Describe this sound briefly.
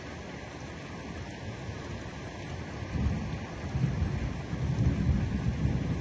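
Heavy rain falling steadily.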